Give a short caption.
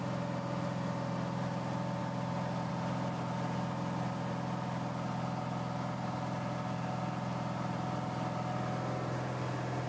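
Single-engine light aircraft's piston engine and propeller droning steadily in flight, heard from inside the cabin.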